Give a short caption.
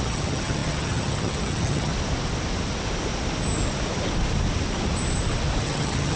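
Steady low outdoor rumble.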